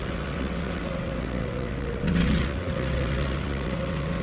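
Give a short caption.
Miller Bobcat 250 engine-driven welder's gasoline engine running steadily.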